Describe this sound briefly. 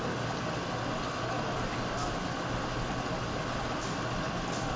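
Steady background din of a busy fish market, with a low machine hum under it and a few sharp clicks.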